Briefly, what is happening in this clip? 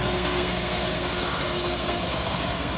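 Homemade engine-driven bandsaw ripping teak planks: a steady engine hum.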